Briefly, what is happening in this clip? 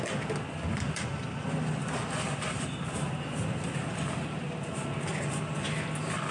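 Hand brush sweeping spilled cat-litter granules and droppings into a plastic dustpan on a hard floor.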